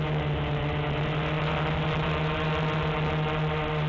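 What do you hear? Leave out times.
Blade 350QX quadcopter's brushless motors and propellers buzzing steadily.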